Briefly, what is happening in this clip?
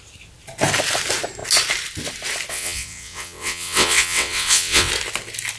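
Bubble wrap being cut open with a folding knife and pulled apart by hand, the plastic crinkling and crackling with many sharp snaps. After a faint rustle and a click.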